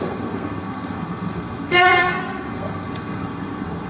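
A woman's voice saying one short, flat-pitched word about halfway through, a trainer's command to her dog.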